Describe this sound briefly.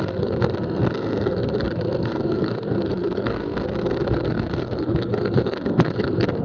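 Steady rush of wind over a bike-mounted action camera's microphone, mixed with the hum of road-bike tyres on asphalt, riding at speed in a bunch of cyclists.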